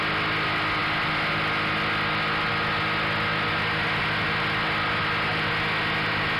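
Motorcycle engine running steadily at cruising speed, with a steady rush of wind and road noise over it.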